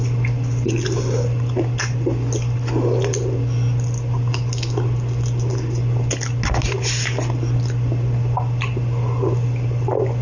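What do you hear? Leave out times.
A person chewing fried chicken close to the microphone, quietly, with wet mouth sounds, finger licking and scattered small clicks.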